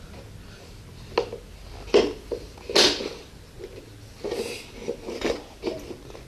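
Wooden IKEA Lillabo train track pieces clacking against each other and the floor as they are fitted together: a few separate sharp knocks, the loudest about three seconds in, then softer knocks.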